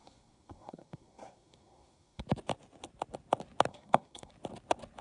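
Light taps and clicks of drawing on a tablet touchscreen: a few scattered taps at first, then a quick run of several a second from about two seconds in until near the end.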